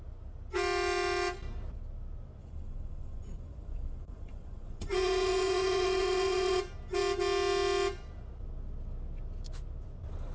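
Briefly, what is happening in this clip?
A vehicle horn honking one steady note in four blasts.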